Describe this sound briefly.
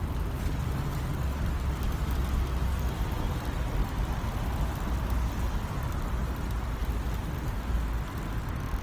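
Steady wind noise on the microphone of a bicycle-mounted camera while riding, heavy in the low end, with tyre and street noise beneath.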